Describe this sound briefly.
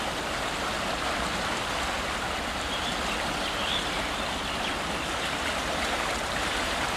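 Fast-flowing river water rushing and swirling around the concrete piers of a bridge: a steady, even rush of water.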